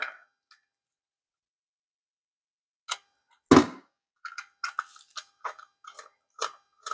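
Screwdriver and small metal parts clicking as the rotor is unscrewed from a GM HEI distributor. A light tap about three seconds in and a louder knock just after are followed by a run of light ticks, about four a second.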